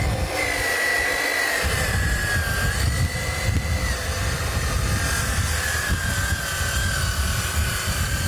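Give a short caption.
DeWalt track saw spinning up and cutting a 45-degree bevel through sheet goods, with a steady motor whine that sags slightly in pitch under load during the cut.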